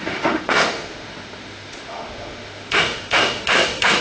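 Hammer blows: a single strike just before a second in, then a steady run of strikes about three a second from about three seconds in.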